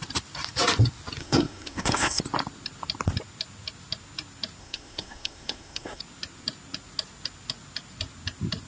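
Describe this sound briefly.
Small clock movement ticking faintly, quick and even.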